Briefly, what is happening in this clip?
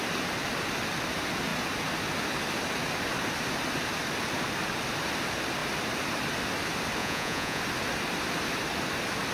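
Brooks River rushing over Brooks Falls and its rapids: a steady, unbroken wash of falling water.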